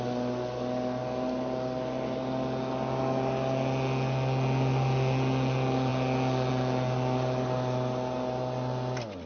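Greenworks 12-amp corded electric lawn mower running steadily while it cuts through tall grass, its motor and blade giving a steady hum. Near the end the motor cuts off with a click and winds down, its hum falling in pitch as the blade slows.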